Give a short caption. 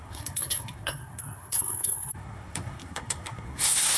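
Cordless electric ratchet running in bursts as it backs out the 14 mm bolts that hold the rear wheel hub to the spindle.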